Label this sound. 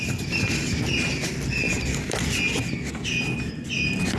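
bird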